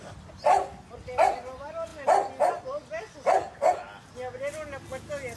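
A dog barking at visitors at the gate: about six sharp barks in a little over three seconds, the first the loudest.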